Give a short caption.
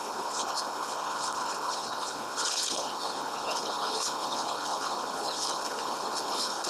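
Irregular sharp taps and small rattles as a great spotted woodpecker pecks and scrabbles at sunflower seeds on a window feeder's plastic seed tray, over a steady faint hiss.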